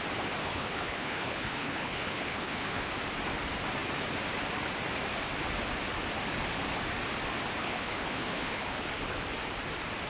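Waterfall's water rushing steadily, a constant even noise with no breaks.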